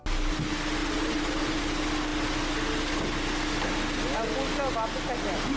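Steady electric motor hum of a Ford Mustang convertible's power soft top folding down, stopping shortly before the end, over wind rumble on the microphone.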